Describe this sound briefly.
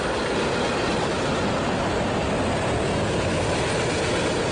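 Freight train cars (boxcars and tank cars) rolling steadily past on the track: a continuous, loud noise of steel wheels running on the rails.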